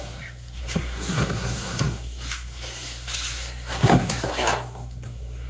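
Soft handling sounds of a plastic toy ice cream machine: parts being moved and a metal scoop scraping soft ice cream out of its plastic tub, with a light knock about four seconds in.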